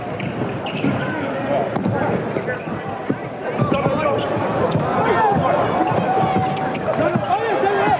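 A basketball dribbled on a hardwood court, with sneakers squeaking on the floor and voices in the arena behind.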